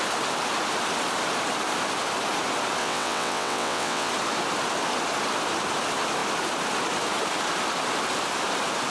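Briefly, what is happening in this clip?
Whitewater rapids rushing steadily, a continuous loud roar of churning water.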